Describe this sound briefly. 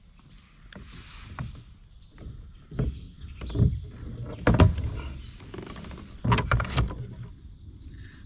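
Knocks and bumps of a freshly caught bass and fishing gear being handled in a fishing kayak.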